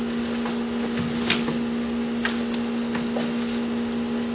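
Steady electrical hum, mains-type, with a few faint clicks scattered through.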